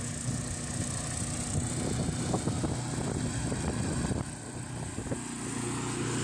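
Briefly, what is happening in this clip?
Walk-behind rotary lawn mower running steadily as it circles the lawn on its own.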